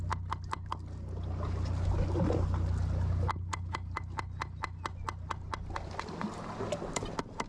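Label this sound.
knife chopping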